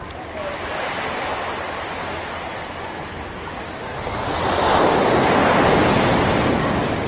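Ocean surf breaking on the beach: a wave builds and crashes at the shoreline, its rush swelling to the loudest point about four and a half seconds in, then washing back down.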